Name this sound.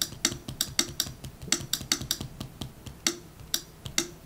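clicking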